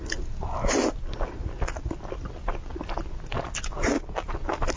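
Close-miked eating sounds into a clip-on microphone: wet chewing with many small mouth clicks. A louder, short slurp comes about four seconds in, as red-sauced enoki mushroom strands are sucked into the mouth.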